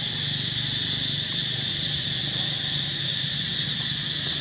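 Steady outdoor background: a high, even insect drone over a steady low hum, with no clear animal calls.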